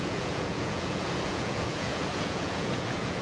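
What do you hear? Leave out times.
Ocean surf breaking and washing against rocks, a steady rushing.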